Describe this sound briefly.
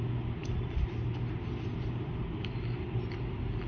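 Steady low hum and rumble of background noise, with a few faint clicks.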